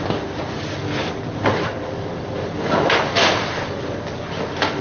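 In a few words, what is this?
clothing rustle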